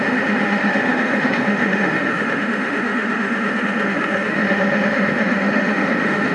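Rostock delta 3D printer at work, its stepper motors giving a steady whir and hum as the print head moves. Near the end, one quick move makes a whine that rises and then falls in pitch as the motors speed up and slow down.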